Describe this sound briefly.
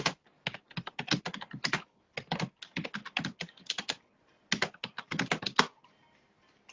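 Typing on a keyboard.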